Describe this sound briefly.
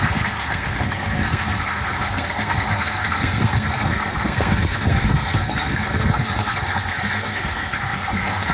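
Water gushing steadily into a tank from the motor-fed inlet, the surface churning as the tank fills.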